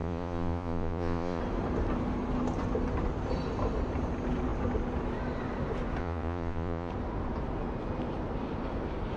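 A steady rumbling background noise with a faint, even hum and a few light clicks.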